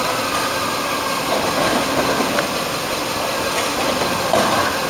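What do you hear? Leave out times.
2011 Peterbilt 320 garbage truck with a Wayne Curbtender body, its engine running with a few knocks.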